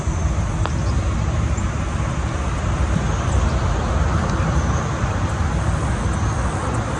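A single short click about half a second in: a putter striking a golf ball on the green. Behind it runs a steady background of insects chirring and a low outdoor rumble.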